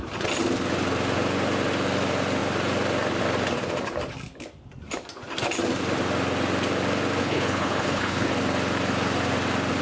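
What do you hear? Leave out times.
Briggs & Stratton 35 Classic single-cylinder petrol lawnmower engine pull-started with its recoil cord.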